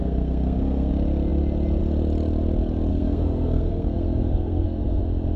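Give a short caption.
Motorcycle engine heard from the rider's seat.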